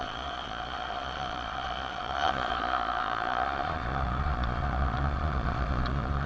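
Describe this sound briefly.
Airflow rushing over the microphone of a camera carried on a mini-wing paraglider in flight.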